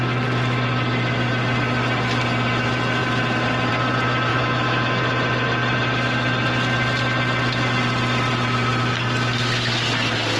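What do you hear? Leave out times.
Compact TYM diesel tractor running steadily under load, driving a rear PTO flail mower as it chops dry grass and brush.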